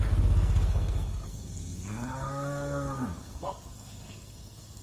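A low steady rumble fades out about a second in. Then one of the cattle gives a single moo, about a second long, rising and then falling in pitch.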